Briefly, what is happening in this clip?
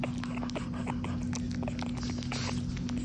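Mother dog licking a newborn puppy clean: many soft, irregular wet clicks over a steady low hum.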